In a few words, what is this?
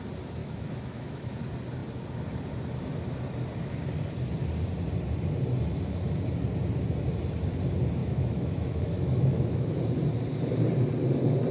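car wash dryer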